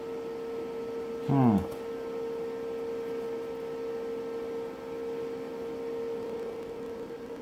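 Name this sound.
welder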